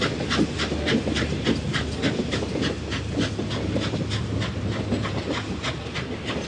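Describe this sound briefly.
Norfolk and Western Class J 4-8-4 steam locomotive 611 working up a gentle grade: a quick, even beat of exhaust chuffs over a low rumble.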